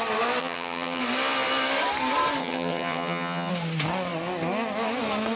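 Rally car engine running at high revs through a tarmac corner, its note rising and falling with the throttle, dipping about four seconds in and climbing again, with tyres squealing as the car slides.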